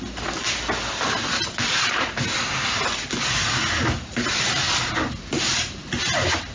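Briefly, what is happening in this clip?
Protective film of a diamond painting canvas being peeled back and handled, giving repeated rustles and crinkles of the sheet against the canvas.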